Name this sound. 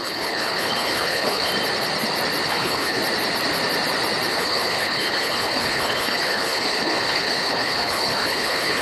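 insects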